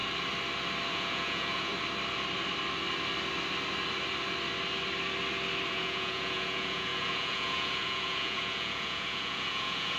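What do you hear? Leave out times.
Large vertical band saw running steadily and ripping lengthwise through a big rubberwood log, a continuous loud hum with a hissing rasp of the blade in the wood.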